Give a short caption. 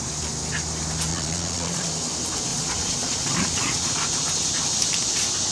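A Golden Retriever and a German Shepherd mix puppy play fighting: panting, with paws and claws scuffling and clicking on stone paving, and a few short, sharp dog sounds now and then.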